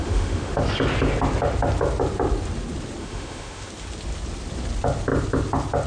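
Knocking on a door in two runs of quick knocks, about five a second, the first starting about a second in and the second near the end. Steady heavy-rain noise runs underneath.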